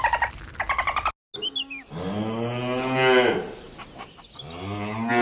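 Dolphin calls in quick pulsed buzzes with thin high whistles, cut off about a second in. After a short gap comes a cow mooing twice, two long low moos.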